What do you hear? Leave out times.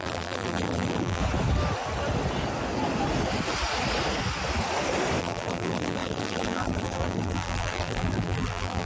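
Wind gusting over the phone's microphone, with small lake waves washing onto the sand.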